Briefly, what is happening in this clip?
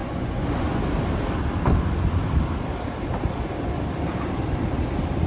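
Street traffic noise, a steady low rumble with passing vehicles.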